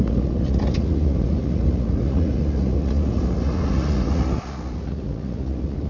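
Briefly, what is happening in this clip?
Strong storm wind buffeting the microphone.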